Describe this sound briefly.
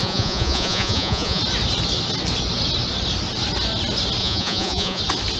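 Outdoor ambience: a steady wash of noise with a rumbling low end, and birds calling.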